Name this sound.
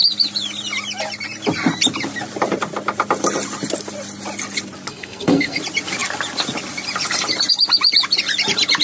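puppy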